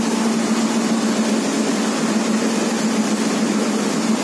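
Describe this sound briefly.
Steady motor hum with an even rush of air, as of a hot-air plastic welding gun running while the plastic around a hole in a polyethylene water tank is repaired.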